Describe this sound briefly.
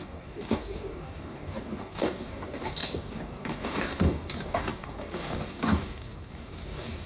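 Plastic packing straps being cut and pulled off a cardboard box: a series of irregular sharp snaps and clicks, about a dozen, with scraping and rustling of hands on the cardboard between them.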